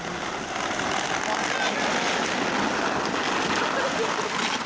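A continuous crunching, scraping noise on snow as the makeshift sleds slide off down the snowy street and the camera is carried along after them.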